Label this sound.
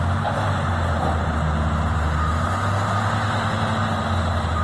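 construction machinery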